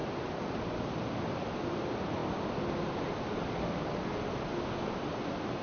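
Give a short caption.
Ocean surf breaking on a sandy beach: a steady wash of waves.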